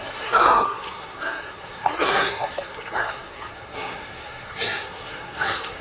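A swimmer breathing hard in a series of gasps after a 250 m front-crawl effort, with water splashing and lapping around him. The loudest gasp comes about half a second in.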